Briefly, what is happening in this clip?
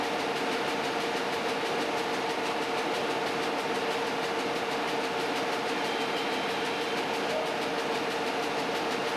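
A machine running steadily: a constant noisy mechanical drone with a few held tones.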